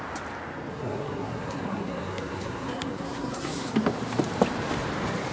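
Steady outdoor background noise with a low vehicle-like hum that grows a little louder about a second in. There are three sharp knocks about four to four and a half seconds in, as the camera is handled near the dashboard.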